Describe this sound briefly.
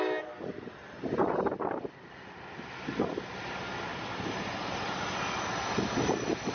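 Norfolk Southern diesel locomotives running past.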